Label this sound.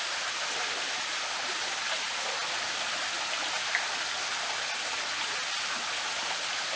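waterfall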